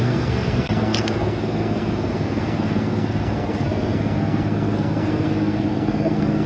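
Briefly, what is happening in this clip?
A steady low engine-like hum.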